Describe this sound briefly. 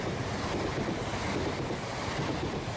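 Class 377 Electrostar electric multiple unit running past close by: a loud, steady noise of wheels on the rails.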